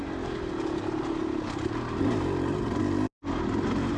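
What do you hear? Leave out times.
KTM 300 two-stroke dirt bike engine running under varying throttle while riding, its pitch rising and falling continually.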